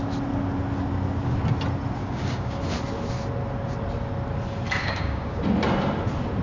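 Steady low workshop hum with two sharp clanks, about four and a half and five and a half seconds in.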